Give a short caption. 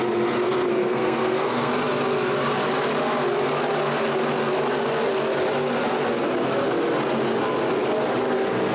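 Several Sport Mod dirt-track race cars running laps together on a dirt oval, their engines a loud continuous drone whose pitch rises and falls as they go through the turns and straights.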